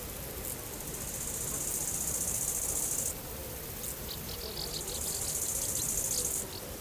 Courpière, France - Summer field with flies
Close to the grass, flies and criquets